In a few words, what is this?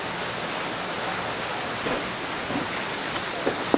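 market ambience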